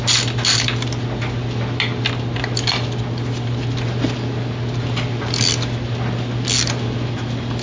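Hand ratchet wrench clicking in quick strokes for about a second, then scattered metallic clicks and clinks of tools against the engine, over a steady low hum, while the spark plugs are being removed.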